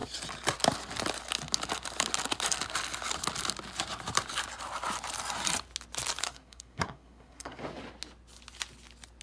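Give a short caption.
A trading-card blaster box and its card packs being torn open, with cardboard and wrappers tearing and crinkling.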